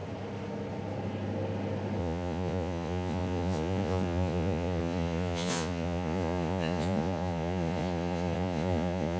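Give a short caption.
Steady hum of a commercial kitchen's extractor fan.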